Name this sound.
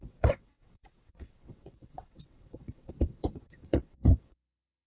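laptop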